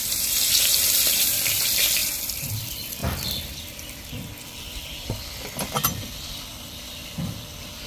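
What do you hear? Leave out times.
A slab of pork ribs with belly skin sizzling in hot fat in a wide metal pan, a steady frying hiss.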